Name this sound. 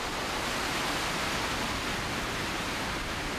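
ocean waves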